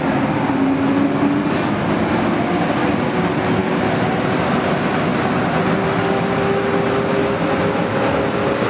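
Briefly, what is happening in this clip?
Air-O-Fan air-blast sprayer's tractor-PTO-driven fan blowing air out through a berm blower attachment.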